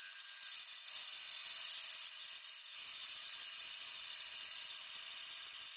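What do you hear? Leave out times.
Axminster HBS250N bandsaw running and cutting a curved shape out of a wooden board: a steady hiss of blade and sawing.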